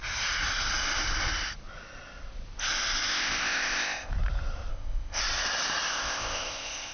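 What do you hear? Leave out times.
A person breathing heavily.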